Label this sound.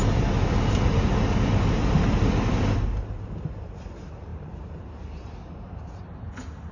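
car engine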